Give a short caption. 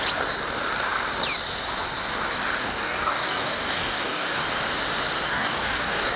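Steady rush of water spraying from a firefighter's quick-attack hose nozzle, dousing a burning pile of branches.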